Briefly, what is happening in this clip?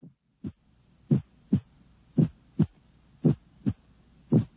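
A slow heartbeat.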